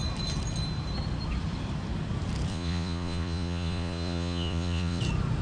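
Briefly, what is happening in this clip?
An orange's rind being torn and peeled by hand in a few short crackles, over a steady low rumble.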